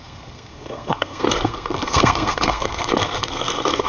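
Irregular close-up rustling, scraping and sharp knocks from clothing and hands brushing against the camera while a hooked bass is landed. It starts about a second in and is loudest at about a second and a half and again near three seconds.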